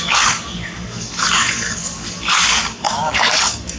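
Dry fallen leaves crunching in separate bursts, roughly once a second, as monkeys walk over the leaf litter.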